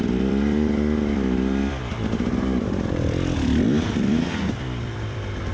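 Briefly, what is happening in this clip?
Husqvarna two-stroke enduro motorcycle engine working at low revs as the bike crawls up steep, rocky, leaf-covered ground.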